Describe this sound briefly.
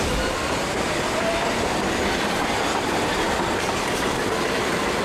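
New York City subway train pulling out along the platform, its motors whining upward in pitch under the clatter and squeal of the wheels.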